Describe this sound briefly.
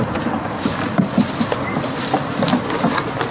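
Goat hooves knocking and scraping on loose plywood boards laid over mud: a run of irregular light taps.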